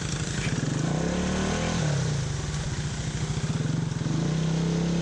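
ATV engine revving hard through mud: the revs climb, drop briefly about two seconds in, then are held high and steady near the end.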